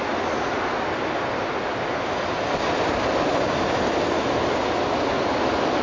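Ocean surf breaking and washing up a sandy beach: a steady rushing noise that swells a little about halfway through.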